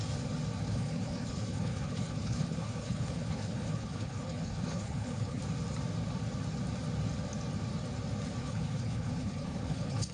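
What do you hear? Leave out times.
Garlic, onion and ginger sizzling as they are sautéed and stirred in a saucepan, with a few light taps of the utensil against the pan, over a steady low hum.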